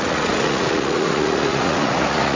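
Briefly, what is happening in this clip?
Diesel farm tractors working maize silage on the clamp, a steady engine drone under load as they push and compact the pile.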